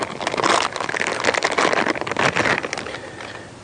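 Rustling and crinkling of packaging as a camera is handled and lifted out of its small carrying case, with scattered clicks and knocks, quieter toward the end.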